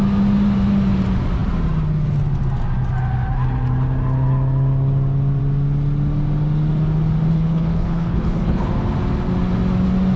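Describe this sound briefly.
Car engine driven hard around a race track, its pitch climbing slowly under acceleration and dropping several times as the driver lifts or changes gear.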